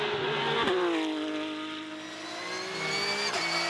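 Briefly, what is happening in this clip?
Porsche 911 GT3 Cup (992) race car's naturally aspirated flat-six revving hard on track, the engine note swinging up and down as it accelerates, shifts and brakes.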